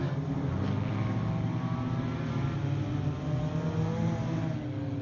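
Sport compact race cars' engines running hard around a dirt oval, several engines at once, their pitch rising and falling as the cars accelerate through the straights and pass by.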